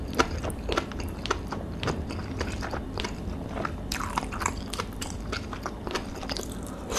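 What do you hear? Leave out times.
Close-miked chewing of rice and marinated beef bulgogi: a steady run of small wet clicks and smacks. There are a few louder noises.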